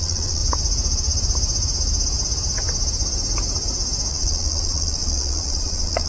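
A steady, high, shrill drone of cicadas in the trees, with a low rumble of wind or handling on the microphone beneath it and a few short chirps.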